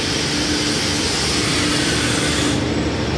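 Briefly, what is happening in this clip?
Diesel passenger train pulling into a station platform, its engine and wheel rumble growing steadily louder as it comes alongside.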